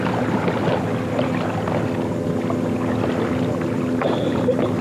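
Motorboat engine droning steadily on the lake, with scattered light clicks and a brief high tone about four seconds in.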